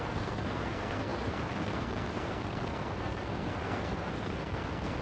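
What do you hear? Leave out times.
Steady wind rush on the microphone over the drone of a motorcycle riding at speed.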